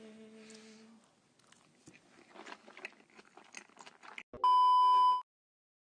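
A held sung note fades out, then someone chews a sushi roll with irregular small crunching and clicking sounds. Near the end, a loud steady beep sounds for under a second and cuts off suddenly.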